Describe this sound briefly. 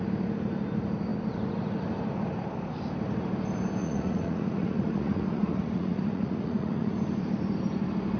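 Road traffic on a multi-lane city street: a steady low hum with an even haze of tyre and engine noise.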